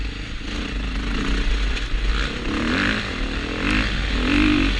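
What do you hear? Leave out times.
Dirt bike engine running under way, its revs rising and falling in several runs at gear changes, with a heavy, constant low wind rumble on the helmet-mounted camera.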